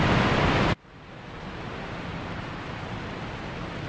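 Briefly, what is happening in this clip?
A steady rushing noise effect, like wind or a roaring blaze.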